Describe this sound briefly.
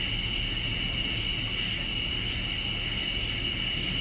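Steady chorus of crickets, an even high-pitched trill.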